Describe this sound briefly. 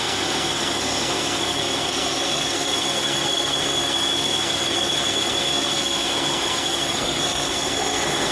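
Mazak Quick Turn 10N CNC lathe starting its cycle.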